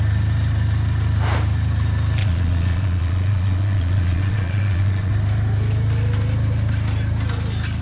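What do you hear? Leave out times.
Propane-powered Hyster 50 forklift engine running steadily while moving a load.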